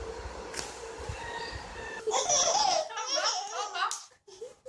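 A baby laughing in repeated bursts, starting about two seconds in after low steady background noise.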